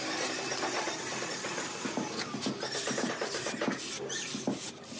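Hand work on wet cement mortar: a trowel scraping and a tile being handled and set against the render, with scattered light knocks. A string of short, pitched squeaks sounds between about two and four and a half seconds in.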